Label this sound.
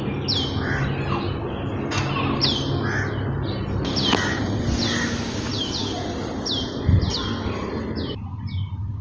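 budgerigar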